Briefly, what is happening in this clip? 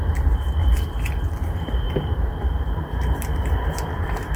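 Kitten licking and eating a squeeze-tube lickable cat treat, with scattered small wet clicks of tongue and mouth.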